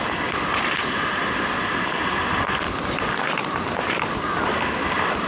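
A steady high insect chorus, with scattered light footsteps and small clicks as someone walks across the crossing.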